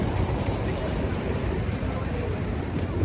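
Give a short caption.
Busy city street ambience: a steady rumble of road traffic from passing cars and buses.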